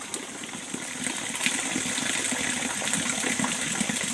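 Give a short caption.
Steady rushing of running water.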